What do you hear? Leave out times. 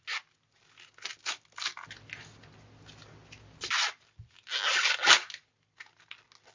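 Chopped scallions hitting hot vegetable oil.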